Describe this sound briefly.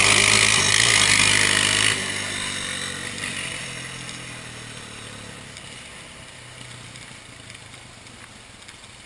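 Small ATV engine running steadily as it rides along.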